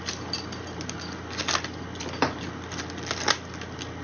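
A small plastic packet holding enamel pins being handled: scattered light clicks and brief crinkles as the pins shift inside.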